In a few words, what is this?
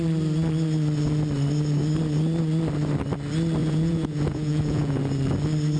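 quadcopter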